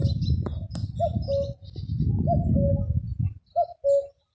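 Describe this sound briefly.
Common cuckoo calling its two-note 'cu-ckoo'.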